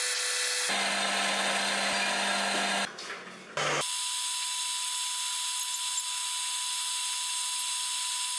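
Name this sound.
metal lathe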